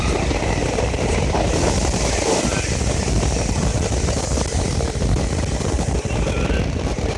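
Passenger train coaches running fast through a rock tunnel: a loud, steady rumble of wheels on the rails mixed with rushing air, heard from the coach's open side.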